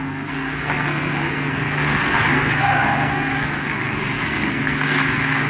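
Ice hockey play on the rink: skates scraping and hissing across the ice, swelling and fading, with a couple of sharp clacks of sticks or puck about a second apart near the start. A steady low hum runs underneath.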